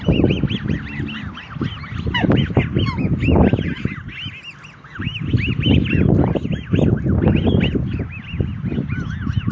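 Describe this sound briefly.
Black swan cygnets calling together in many short, high, rising-and-falling peeps that overlap almost without a break, over irregular low rumbling.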